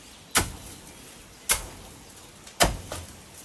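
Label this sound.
knocking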